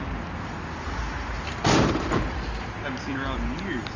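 Low steady rumble of a carbureted muscle-car engine idling, with one loud sharp bang about two seconds in.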